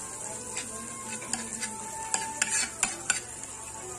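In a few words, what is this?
frying food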